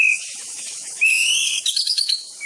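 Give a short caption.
White-rumped shama (murai batu) singing: short phrases of whistled notes sliding down in pitch and fast trills. The phrases come at uneven gaps.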